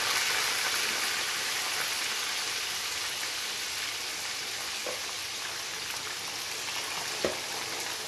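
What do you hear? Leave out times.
Raw potato chips knocking and rustling as they are tossed with salt in a plastic bowl.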